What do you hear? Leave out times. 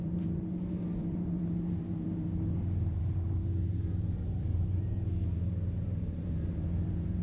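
Motorboat engine running steadily at cruising speed, a loud even hum.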